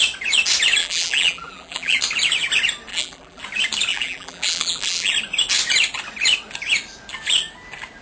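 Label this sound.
budgerigar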